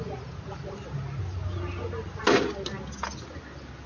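A person struck once with an empty plastic water bottle: a single sharp smack about halfway through, followed by a couple of faint plastic clicks.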